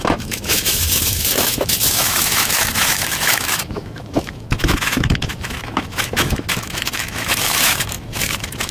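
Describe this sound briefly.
Braun MultiQuick hand blender run in short on-off pulses, its motor whirring in bursts as the blade chops peeled garlic cloves in a stainless steel cup, with knocks and scrapes of blade and cup between bursts.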